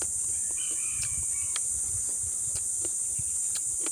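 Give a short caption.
Steady high-pitched drone of insects, with close chewing of crispy pork knuckle over it: scattered crunches, wet mouth clicks and soft low thuds as a man eats with his hands.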